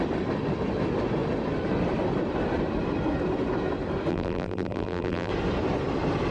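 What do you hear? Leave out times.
CSX freight train's boxcars and hopper cars rolling past at a grade crossing: a steady, loud rumble of steel wheels on the rails.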